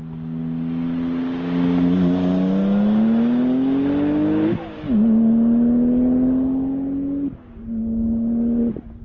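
Modified Porsche 996 911 Turbo's twin-turbo flat-six at full throttle as the car speeds past, its engine note climbing steadily. The pitch drops abruptly about halfway through, then climbs again. The note breaks off twice near the end and fades away.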